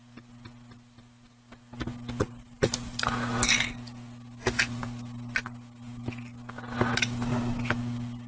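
Small screws and parts clicking and rattling in a plastic parts dish as a screwdriver tip picks through them, starting about one and a half seconds in with a handful of sharp clicks and short rattles, over a faint steady low hum.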